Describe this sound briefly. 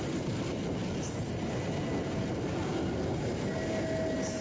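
Passenger train running at speed, heard through an open carriage window: a steady, loud rumble of the wheels on the rails.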